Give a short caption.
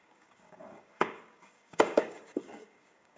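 Metal loaf pan knocking and clattering against a wooden board as the freshly baked loaf is handled with oven mitts and turned out of the pan. There are about eight or nine sharp, irregular knocks, some in quick pairs.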